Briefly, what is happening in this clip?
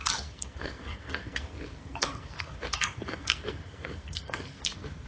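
Close-miked chewing and crunching of Doritos tortilla-chip nachos loaded with toppings, with sharp crunches throughout.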